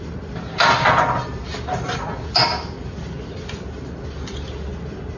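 Hand-operated sheet metal brake clanking as it is released after a bend: a loud metallic clank about half a second in that rings briefly with a few smaller rattles, then a second sharp clank about a second and a half later.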